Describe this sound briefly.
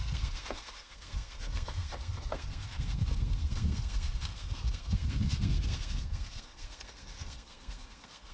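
Stiff detailing brush scrubbing foamed cleaning product over a plastic engine cover: an uneven rubbing and scratching, with a few sharp clicks. Irregular bursts of low rumble run underneath and are the loudest part.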